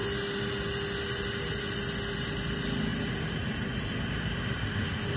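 Panasonic inverter air conditioner outdoor unit running, a steady whirring noise with a steady hum. The hum drops out about three seconds in and comes back about four and a half seconds in. A single sharp click sounds near the end.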